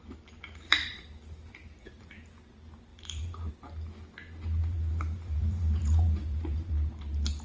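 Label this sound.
chewing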